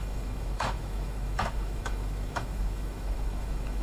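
Computer mouse clicking: four sharp clicks spaced a little under a second apart, with a fainter fifth, over a faint low hum.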